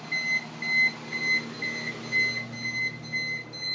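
CO2 safety alarm beeping in quick, evenly spaced high-pitched pulses, about two to three a second, because the CO2 level has gone above its 5000 ppm setpoint. Underneath it the wall-mounted exhaust fan that the alarm switched on is running with a steady low hum.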